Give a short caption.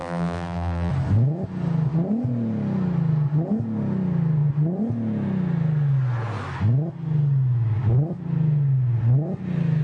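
Volkswagen R32's 3.2-litre VR6 engine through a custom 3-inch exhaust with a hotdog resonator and 4-inch rolled tips, heard from the cabin with the windows open. The engine is held at a steady speed.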